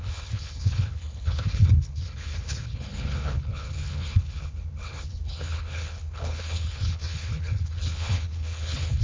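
A cloth wiping sanding dust off a sanded wooden chair leg: irregular rubbing with a few light knocks, the sharpest about one and a half seconds in, over a steady low hum.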